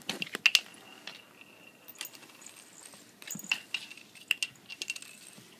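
A bottle cap batted and skittering across a hardwood floor: scattered light clicks and clatters at irregular moments.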